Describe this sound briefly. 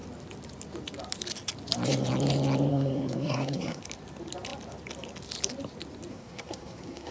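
A cat growling while it licks at a lickable treat.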